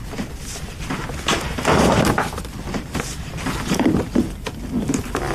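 Paper gift bag and cardboard gift box being handled and opened: a series of short rustles and scrapes, loudest about two seconds in.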